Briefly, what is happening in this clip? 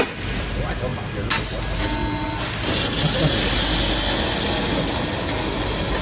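Laser tube cutting machine cutting a steel tube.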